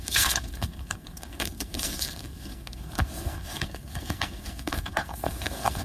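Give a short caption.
Hands unwrapping and opening a plastic Blu-ray case: irregular crinkling and tearing of plastic wrap and clicks of the case.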